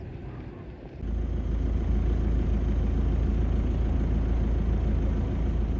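A steady low rumble starts abruptly about one and a half seconds in, after a quieter stretch, and holds steady.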